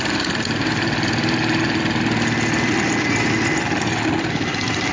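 Small long-tail boat motor running steadily under way, its long propeller shaft driving a loaded wooden boat.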